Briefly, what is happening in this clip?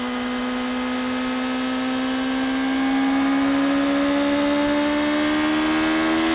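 BMW S1000R inline-four engine through an Akrapovic exhaust, heard from the rider's seat while riding at part throttle. The engine pitch climbs slowly under acceleration and sinks while slowing, with several sudden steps in pitch as gears change.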